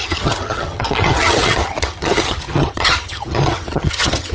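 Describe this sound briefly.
Close-miked crunching of shaved ice being chewed: dense, irregular crackling bites.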